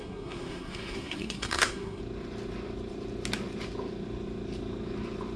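Soft rustling and tearing of fresh basil leaves being picked off their stems by hand, with a louder crinkle just before two seconds in and a light tick about halfway through, over a steady low background hum.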